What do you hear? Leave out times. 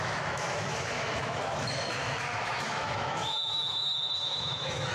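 Echoing gymnasium hubbub of voices and chatter, with balls thudding on the hardwood floor.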